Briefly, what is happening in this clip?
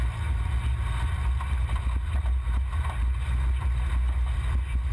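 Off-road 4x4's engine and drivetrain running as it drives over desert ground: a loud, steady low rumble, heard through a camera mounted under the chassis at the rear axle.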